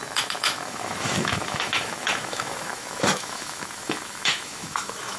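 Metal spoon clinking against the glass upper bowl of a Hario siphon coffee maker while stirring the brewing coffee: a scatter of separate sharp clinks, the loudest near the start with a short ring.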